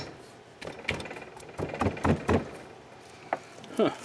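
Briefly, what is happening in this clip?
Rubber mallet tapping the cylinder of a Honda ATC250R two-stroke engine down over the piston onto its base gasket, a tight fit being seated.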